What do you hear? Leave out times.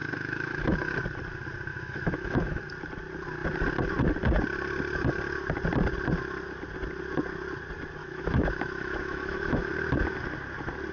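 Dirt bike engine running at a fairly steady speed while riding.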